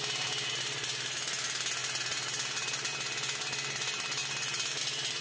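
Homemade scarecrow noise-maker: a small electric motor rattling rapidly and continuously against a metal tin lid, a loud, even mechanical clatter.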